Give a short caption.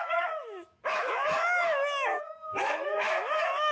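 Huskies howling and yapping: long, wavering howls held on one pitch, broken by many short, sharp yaps and barks.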